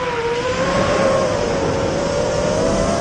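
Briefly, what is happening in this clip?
FPV quadcopter's motors and propellers whining, recorded by its onboard camera under a rush of wind. The pitch follows the throttle.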